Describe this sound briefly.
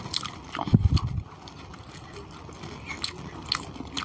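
Close-miked wet chewing and lip-smacking of someone eating rice and chicken curry by hand, with many small clicks and a few dull low thumps.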